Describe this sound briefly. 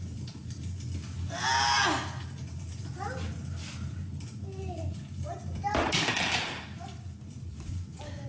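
Toddlers babbling and squealing in short bursts.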